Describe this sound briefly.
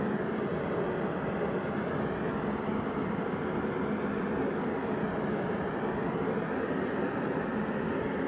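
Handheld gas torch burning with a steady rushing noise as its flame heats a glass cane being pulled.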